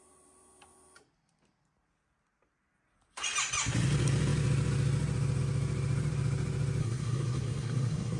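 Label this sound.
motorcycle engine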